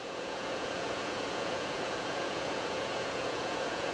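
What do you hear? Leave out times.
Cooling fans and air handling of a supercomputer machine room running with a steady, even rushing noise and a faint hum. It cuts in suddenly.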